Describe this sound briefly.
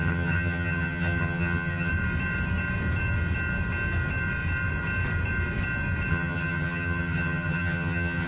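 Several railroad crossing bells of mixed types (General Signals Type 3, NEG and Western Cullen Hayes) ringing together, steady and unbroken. Under them is the low, even rumble of a freight train's covered hopper cars rolling through the crossing, with scattered wheel clicks.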